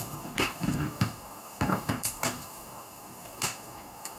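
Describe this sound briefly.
K'nex plastic rods and connectors being handled and snapped together: irregular sharp clicks and light rattles.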